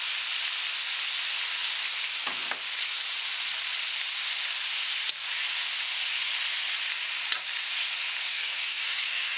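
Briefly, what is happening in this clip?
Thinly sliced pork sizzling steadily in a hot cast iron wok as a metal spatula stirs it.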